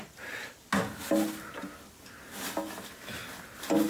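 A man's voice in short wordless sounds, murmurs and exclamations: one about a second in, another just after, and a sharp one near the end. Faint room tone lies between them.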